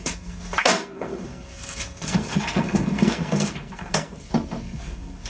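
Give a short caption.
Harley-Davidson Sportster frame being worked off its engine by hand: scattered metal knocks, clicks and scrapes at irregular intervals.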